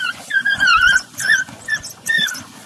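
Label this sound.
wild dog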